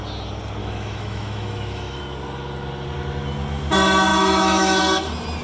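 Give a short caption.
Semi-truck air horns.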